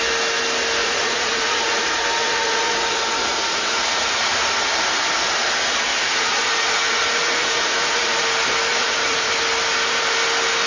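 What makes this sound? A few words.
power tool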